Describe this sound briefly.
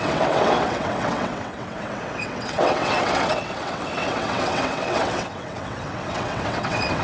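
Road traffic passing close by, cars and a lorry, a continuous rushing noise that swells and eases as vehicles go past.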